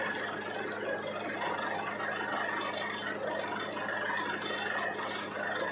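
Borewell drilling rig running steadily: a dense, even mechanical noise with a constant low drone underneath.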